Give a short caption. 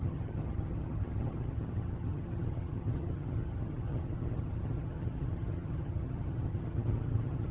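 Steady running noise of a vehicle on the move.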